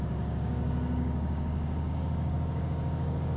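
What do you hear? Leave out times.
Plow truck's engine running as it drives, heard from inside the cab.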